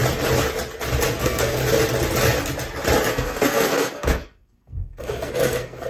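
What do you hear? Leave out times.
Die-cast toy cars clattering against each other and the sides of a plastic bowl as they are stirred by hand. There are two bouts.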